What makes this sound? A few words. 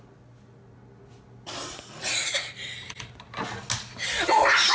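laughter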